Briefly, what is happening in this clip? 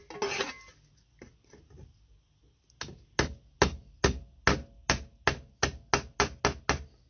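Hammering on metal over a small steel anvil, working a tab on an old sheet-metal seed hopper.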